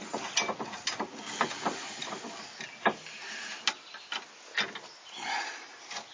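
Irregular metallic clicks, clinks and knocks as a bench vise is tightened and an Aeroquip hose fitting is handled and worked in its jaws.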